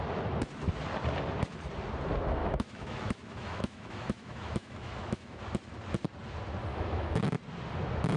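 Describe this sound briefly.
Daytime fireworks.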